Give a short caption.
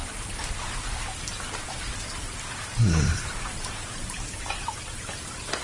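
Shower water running and spattering, with scattered drips and small ticks.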